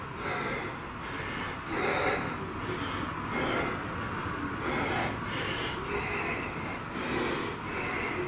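A man breathing hard in short, regular breaths, about one a second, from the effort of a set of dumbbell squats.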